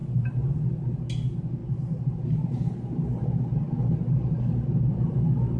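Cooked spaghetti being served onto a plate with kitchen tongs: a light click of the tongs about a second in and a smaller tick before it, over a steady low rumbling hum.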